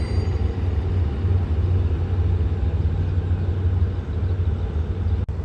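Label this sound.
diesel locomotive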